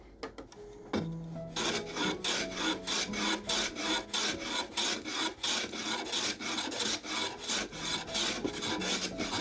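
Hand plane taking rapid, short strokes along the edge of a plywood panel to square it, about three strokes a second, each a quick scraping swish, after a single knock about a second in.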